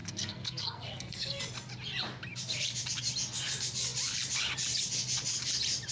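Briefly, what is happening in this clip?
Male budgerigar warbling.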